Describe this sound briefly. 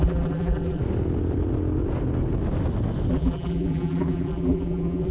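Motorcycle engine running under way at cruising speed, its pitch rising and falling gently with the throttle.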